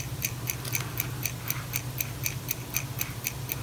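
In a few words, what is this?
watch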